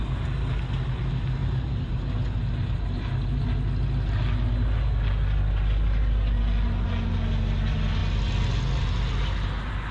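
A car's engine running as the car drives slowly past. It grows louder toward the middle and fades near the end.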